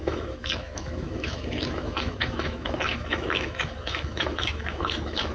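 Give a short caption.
Close-miked chewing and gnawing of barbecue chicken wings, meat being stripped off the bones, with many irregular wet smacks, sucks and clicks of the mouth and lips.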